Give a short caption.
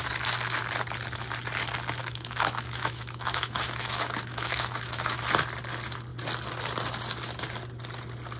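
Clear plastic bag of packed diamond painting drills crinkling and crackling irregularly as it is handled and opened.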